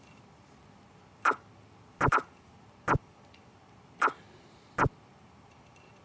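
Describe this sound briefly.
Move sounds of an onscreen chess program.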